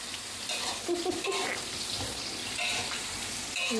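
Bean sprouts sizzling in a metal wok as they are stir-fried, a spatula scraping and knocking against the pan several times.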